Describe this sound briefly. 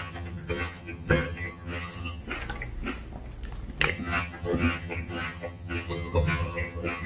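Close-up chewing and crunching of frosted flakes in milk, with a metal spoon clinking and scraping in a ceramic bowl. Short crackles and clicks come all through.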